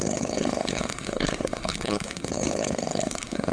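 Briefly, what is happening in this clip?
Domestic cat purring steadily, the purr swelling and fading with each breath.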